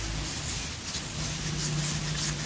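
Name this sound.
screwdriver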